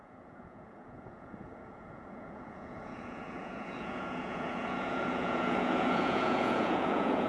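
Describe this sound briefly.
DB class 294 diesel-hydraulic shunting locomotive passing with a train of flat wagons.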